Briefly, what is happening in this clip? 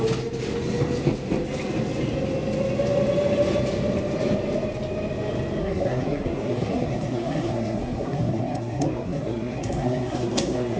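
Stockholm Metro C14 train heard from inside the car as it accelerates away from a station: the traction motors' whine climbs steadily in pitch over a constant rumble of wheels on rail, with a few brief clicks.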